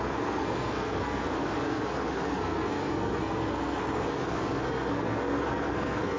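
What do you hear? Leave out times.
A thick, aerated jet of water rushing steadily out of a borehole's discharge pipe as the well is blown out with compressed air, a loud even rush with a steady low hum under it.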